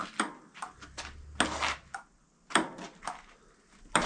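Table tennis rally: the celluloid ball clicks sharply off the paddles and the table, a click every third to half second. Two longer noisy sounds come in between, one after about a second and a half and a louder one near the end.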